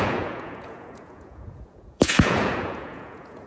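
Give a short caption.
PSL-54C semi-automatic rifle firing eight shots of 7.62x54R.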